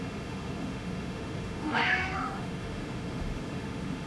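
A domestic cat gives one short meow about two seconds in, falling in pitch.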